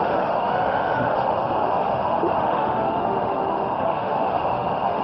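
Flooded river's current rushing steadily past, an even wash of moving water.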